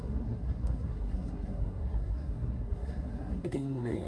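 A steady, loud low rumble with a faint hum in it and no clear rhythm or events.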